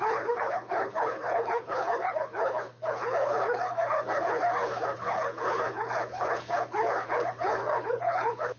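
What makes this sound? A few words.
dog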